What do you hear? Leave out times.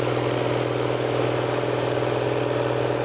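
International 4186 four-wheel-drive tractor's turbocharged diesel engine running steadily under load as it pulls a field cultivator through tilled soil.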